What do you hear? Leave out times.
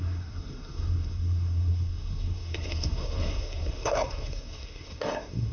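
Meatballs frying in a pan of oil with a faint sizzle, while a slotted spoon scoops through them, scraping and knocking against the pan several times.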